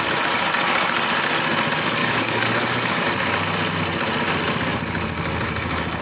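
Chinese scooter's small engine idling steadily.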